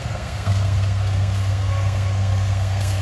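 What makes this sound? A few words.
engine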